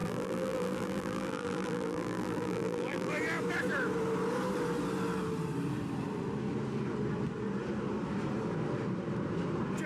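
Several sprint cars' V8 engines running flat out around a dirt oval, a steady drone whose pitch wavers up and down as the cars go through the turns.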